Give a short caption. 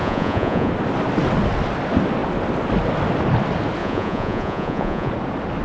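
River rapids running high, a steady rush of whitewater around the kayak, with kayak paddle strokes splashing in the water. Wind buffets the helmet-mounted microphone.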